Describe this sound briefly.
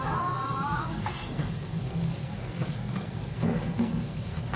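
Gyukatsu, a rare breaded wagyu beef cutlet, sizzling as it sears on a small hot plate, a steady hiss with scattered crackles.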